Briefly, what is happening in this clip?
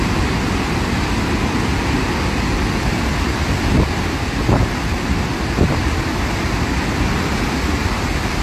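Steady roar of Victoria Falls, a dense rushing noise heavy in the low end, with a few brief thumps.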